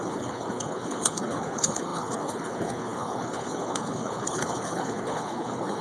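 Folded paper slips being handled and unfolded: a few crisp paper crinkles and clicks over a steady background hiss.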